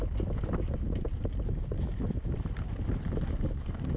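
Wind buffeting a helmet-mounted GoPro during a fast mountain-bike descent, with a steady low rumble from the tyres rolling over dirt and rock. Frequent small clicks and rattles from the bike and stones run through it.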